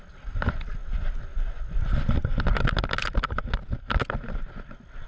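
Knocks, scrapes and rubbing on a camera strapped to a dog's back harness as the dog moves, in a dense irregular run that is thickest from about two to four seconds in.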